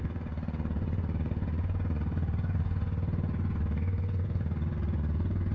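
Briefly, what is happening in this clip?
Small passenger motorboat's engine running steadily under way: a constant low drone, with the rush of water and wind over the hull.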